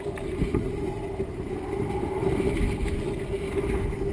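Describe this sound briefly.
Wind rushing over a GoPro camera hanging beneath a kite, a steady low rumble.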